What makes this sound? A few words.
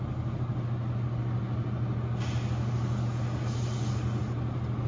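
airbrush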